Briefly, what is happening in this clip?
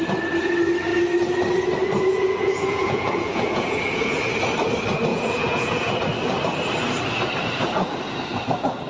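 Seibu 2000 series electric train pulling away from the platform: its motors whine with a tone that climbs steadily in pitch as it speeds up, while the wheels clack over the rail joints.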